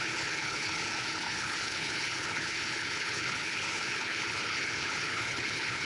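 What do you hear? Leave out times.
Go-kart engine running on track at speed, heard from the kart's onboard camera, mixed with a steady rush of wind noise.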